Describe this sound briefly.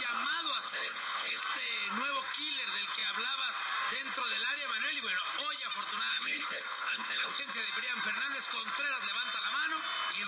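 Continuous speech from a Spanish-language radio football commentary, thin-sounding with little bass.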